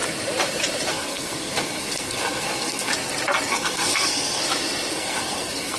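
Light, irregular clicks and taps, with one sharper click about three seconds in, over a faint steady hiss.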